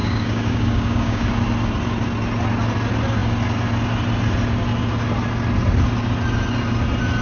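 Coach bus at highway speed heard from inside its front cabin: the engine's steady low drone with road and wind noise, without a break.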